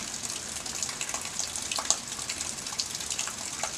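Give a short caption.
Steady rain pattering on leaves and foliage: an even hiss scattered with many small drop ticks.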